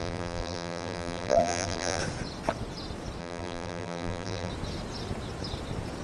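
A gorilla handling the camera at close range: one sharp knock about one and a half seconds in, followed by a short scratching, then a fainter tap about a second later, over faint rustling.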